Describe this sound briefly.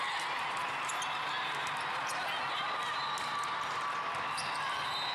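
Steady din of a busy sports hall during volleyball play: many voices in the crowd, with volleyballs bouncing and being struck.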